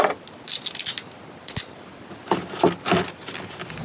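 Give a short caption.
Radom P-64 pistol being handled and dry-fired.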